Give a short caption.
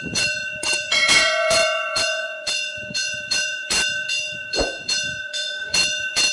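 Metal temple bell rung in a fast, steady, even stream of strokes during the puja.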